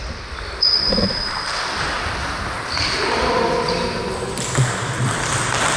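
Table tennis ball bouncing a few times as a point is readied, with a few short high squeaks, in an echoing sports hall.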